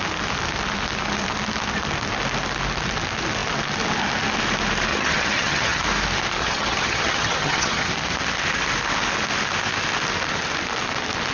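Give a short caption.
Steady rain, a dense patter of drops.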